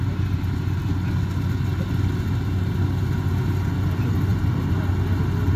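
Yanmar AW70 combine harvester's diesel engine running steadily: an even, low drone that does not change.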